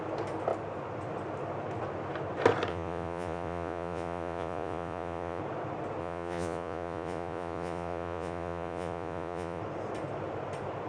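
Steady fan noise in a small room, with faint regular ticking nearly twice a second and a light click about two and a half seconds in.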